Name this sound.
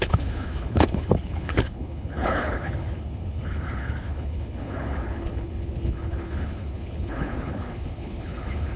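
footsteps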